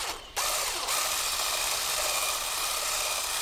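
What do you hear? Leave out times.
Sugar poured in a hissing stream into a glass bowl.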